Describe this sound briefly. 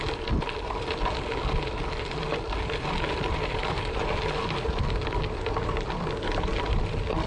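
Gravel bike tyres rolling over a gravel road: a steady crackling hiss with a faint hum underneath, and occasional low thumps from bumps or wind on the microphone.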